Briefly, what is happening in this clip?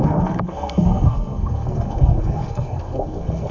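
Scuba diver breathing through an open-circuit regulator, heard underwater: a short hiss on each inhale.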